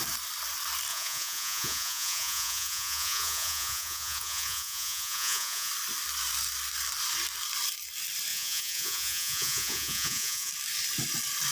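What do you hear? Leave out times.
Spinach and split lentils sizzling as they stir-fry in a wok, with a spatula scraping and knocking against the pan now and then.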